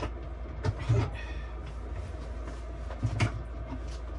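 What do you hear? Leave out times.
Small knocks and thuds of things handled in a camper's cabinet: a container set down and cupboard doors moved.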